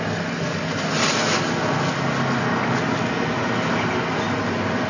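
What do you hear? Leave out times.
Steady background rumble of street traffic.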